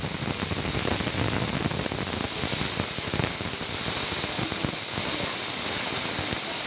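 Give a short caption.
Loud, steady hiss of steam venting from the pot of potatoes on the boil.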